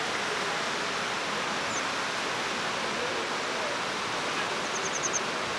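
Steady rushing outdoor noise at an even level, with a quick run of five faint high chirps about four and a half seconds in.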